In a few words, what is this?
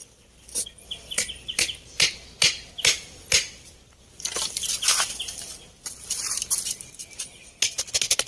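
knocking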